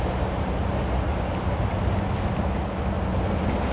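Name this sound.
waves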